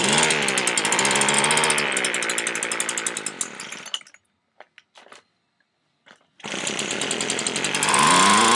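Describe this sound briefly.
Small weed eater (string trimmer) engine, off its trimmer, running and being revved up and down by hand.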